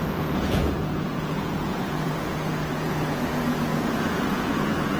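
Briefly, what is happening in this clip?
Rubber-tyred Montreal Metro Azur train running through the tunnel, heard from inside the car.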